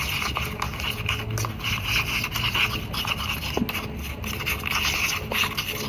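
A stick stirring thick chalk-and-glue gesso in a paper cup: faint, irregular scraping and light ticks against the cup wall. The gesso has been thickened to a dough-like paste.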